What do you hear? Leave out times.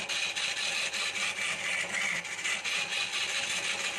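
Wood lathe spinning a large wooden stool blank while a hand-held turning tool cuts and scrapes the rotating wood, a rapid rasping over the motor's steady hum.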